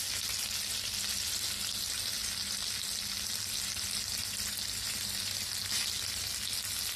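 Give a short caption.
Oil sizzling and crackling steadily around a whole masala-coated fish shallow-frying on a flat iron pan.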